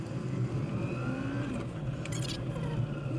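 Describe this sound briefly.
Car engine and road noise heard from inside the cabin, sped up so the engine's pitch swoops up and down quickly, with a few short rattling clicks.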